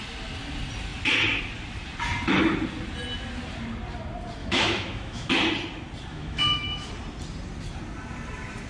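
Construction-site din: several sharp knocks and clanks, the loudest about a second in, some leaving a brief metallic ring, over a steady low background noise.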